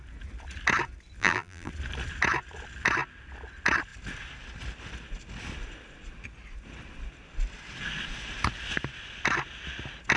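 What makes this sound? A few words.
footsteps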